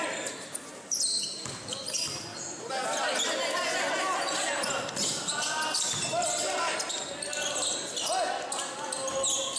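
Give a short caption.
Spectators and players shouting over one another in a large gym, with a basketball bouncing on the hardwood court.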